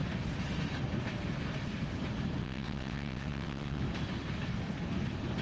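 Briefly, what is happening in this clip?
Freight train of railroad tank cars rolling past: a steady, loud rumble of steel wheels on rail with clickety-clack over the rail joints.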